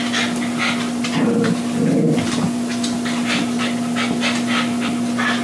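Silky Terriers panting rapidly while they play, quick short breaths about three or four a second, with two louder low-pitched sounds about one and a half seconds in.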